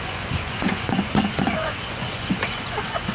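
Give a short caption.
A knife scoring a raw stingray on a metal tray, with scattered sharp taps and clicks.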